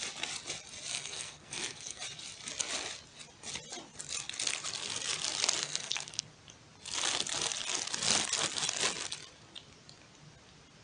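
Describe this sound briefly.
Clear plastic bag and bubble wrap crinkling and rustling as hands pull a wristwatch out of its packaging.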